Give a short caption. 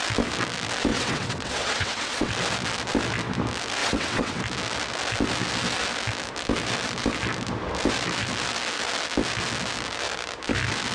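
Firework display: a rapid, uneven run of bangs from aerial fireworks launching and bursting, over continuous crackling and hissing.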